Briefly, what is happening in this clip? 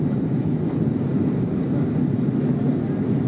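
Steady low roar of cabin noise inside an Airbus A320 airliner on descent, the engines and the air rushing past the fuselage heard through the cabin.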